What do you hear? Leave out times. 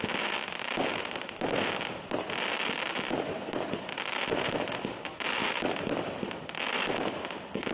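Maxsem MC114 'Golden Spider' 20 mm, 100-shot firework cake firing.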